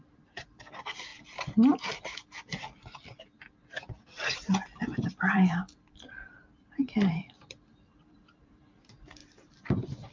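Cardstock being handled, folded and pressed, faint crinkles and light clicks of paper, broken by a few brief murmured, half-voiced words. A faint steady hum underlies it.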